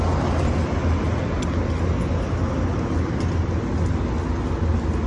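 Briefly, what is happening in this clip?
Street traffic ambience: a steady low rumble of road noise.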